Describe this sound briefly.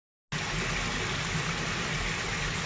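Small rocky stream splashing and trickling in little cascades over boulders, a steady rush of water.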